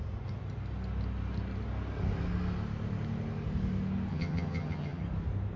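Metal spoon stirring hot ginger tea in a tall drinking glass to dissolve the sugar, with faint ticks early on and a quick run of about five clinks against the glass about four seconds in. A steady low hum runs underneath.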